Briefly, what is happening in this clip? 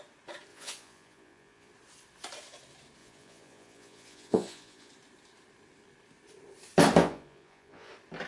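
Seasoning shakers being handled and shaken over a mixing bowl of chicken salad.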